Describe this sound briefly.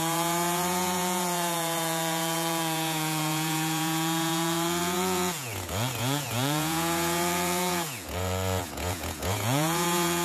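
Husqvarna 455 Rancher two-stroke chainsaw cutting into a log at full throttle. For the first two-thirds it runs in long level stretches.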